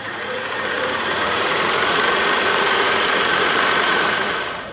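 A machine running with a fast, even clatter and a faint whine, swelling in level and then cutting off abruptly near the end.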